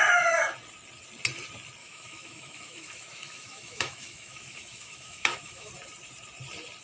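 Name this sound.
rooster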